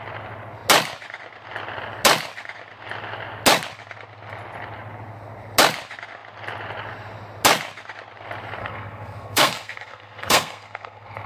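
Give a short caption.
CZ Scorpion EVO 3 S1 carbine firing 9mm Fiocchi 115-grain FMJ rounds as slow single shots.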